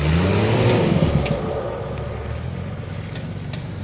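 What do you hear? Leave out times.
Off-road 4x4's engine revving up and down under load as it climbs a steep slope.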